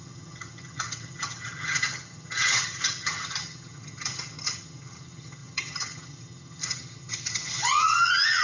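Light clicks and clacks of plastic toy track pieces being handled on a table over a steady low hum. Near the end comes a loud, high-pitched squeal from a toddler that rises in pitch and lasts about a second and a half.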